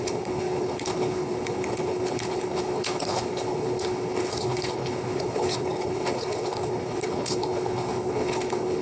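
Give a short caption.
Scattered small clicks and ticks of screws being undone with a precision Torx screwdriver on a laptop motherboard's heatsink, over a steady faint hum.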